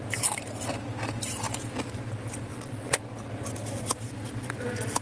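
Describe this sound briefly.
Ice cubes clinking, rattling and scraping against each other as a hand stirs and grabs them in an ice bin, many small knocks over a steady low machine hum.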